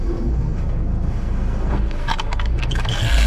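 Steady low rumble of a fishing boat on open sea, with water sounds against the hull. There is a short run of clicks about two seconds in.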